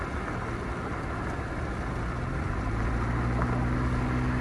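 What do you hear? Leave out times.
Car engine and road noise heard from inside the cabin while driving.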